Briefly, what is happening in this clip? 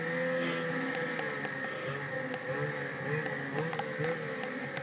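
Snowmobile engine running hard through deep snow, its pitch rising and falling as the throttle is worked, with a steady whine over it and scattered sharp ticks.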